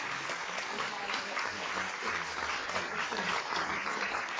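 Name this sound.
applause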